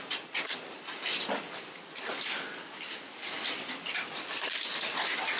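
Thin Bible pages being leafed through: a string of short papery rustles and flicks spread over several seconds.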